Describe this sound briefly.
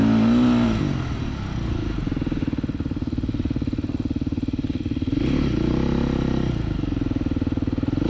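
Husqvarna 450 single-cylinder four-stroke motorcycle engine heard from on the bike as it is ridden over gravel, the revs rising and falling with the throttle.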